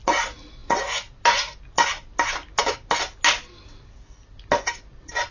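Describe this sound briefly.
Slotted spoon scraping and knocking against a non-stick frying pan as minced beef and onion filling is scraped out into a glass dish.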